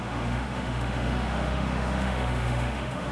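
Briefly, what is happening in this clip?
Kubota M7040 tractor's four-cylinder diesel engine running steadily under load as it pulls a cultivator through tilled soil, its pitch dipping and recovering slightly now and then.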